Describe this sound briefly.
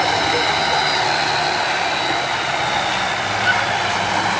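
Tatra 815 6x6 trial truck's diesel engine running steadily as the truck drives slowly over the slope.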